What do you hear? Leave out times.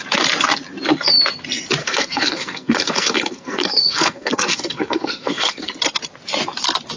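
A run of short scuffs and knocks as someone climbs a rope ladder with wooden rungs up a tree trunk.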